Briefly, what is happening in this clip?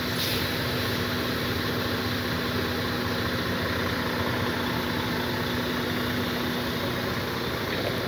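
Heavy wrecker truck's diesel engine idling steadily.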